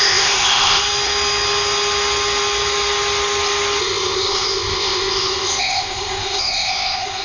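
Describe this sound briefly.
Die grinder with a cutoff wheel running at a steady high whine.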